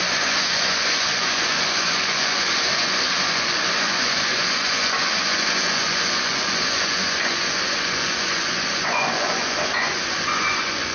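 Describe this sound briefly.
Chopped tomatoes, onions and spices sizzling in hot oil in a stainless steel pot, a steady hiss that slowly fades, while a wooden spoon stirs.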